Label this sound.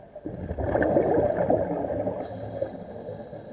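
scuba bubbles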